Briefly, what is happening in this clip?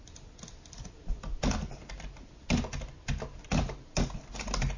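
Computer keyboard typing and mouse clicks while a spreadsheet is being edited.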